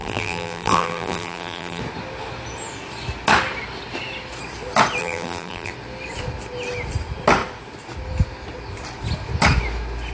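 Steel throwing stars striking a wooden log-slice target: five sharp thunks, a couple of seconds apart.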